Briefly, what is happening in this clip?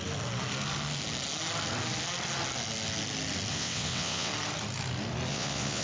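Several demolition-derby compact cars' engines revving up and down at once, their pitches rising and falling over one another, loud and continuous.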